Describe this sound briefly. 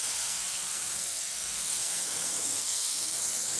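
Paint being sprayed onto the plow's metal parts.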